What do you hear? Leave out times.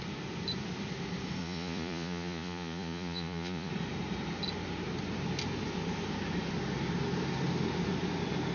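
Diesel freight train passing, led by BC Rail locomotive 4605.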